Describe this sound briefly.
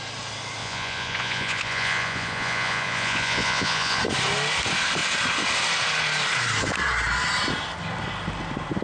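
2004 Subaru WRX STI's turbocharged flat-four engine revving hard while the car spins donuts in snow.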